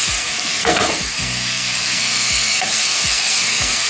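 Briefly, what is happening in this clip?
Chanterelle mushrooms, bacon and onion sizzling in a hot frying pan. They are being stirred with a wooden spoon and tossed, with a few sharp knocks of the spoon against the pan.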